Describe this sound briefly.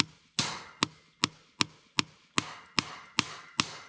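Hammer driving fence staples into a wooden fence post to fasten a welded-wire panel.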